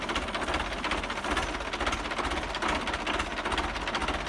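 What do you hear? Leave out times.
2002 Belarus 820 tractor's four-cylinder diesel engine idling with a steady, rapid clatter.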